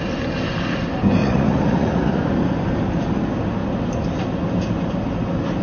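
Heavy box truck driving past, heard from inside a waiting car: a low engine rumble that grows louder about half a second in and holds steady.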